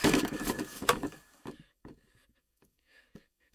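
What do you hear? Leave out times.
Red plastic chairs being kicked over and thrown.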